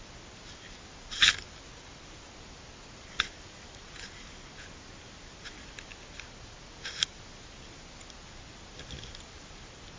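Underwater seabed ambience: a steady hiss with scattered sharp clicks. The clicks are louder about one, three and six and a half seconds in.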